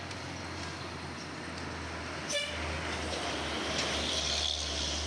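Steady rumble of passing traffic on a main road, with wind on the microphone. A brief high-pitched toot about two seconds in.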